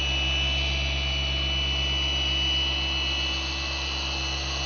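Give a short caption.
Rupes LHR 21 long-throw random orbital polisher running at a constant speed, its wool pad working polishing compound over a painted boat hull. A steady high whine over a low hum.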